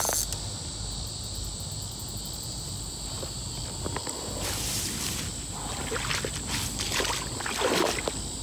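Insects droning steadily on a high, even pitch, with short scratchy bursts of noise breaking in several times, the loudest near the end.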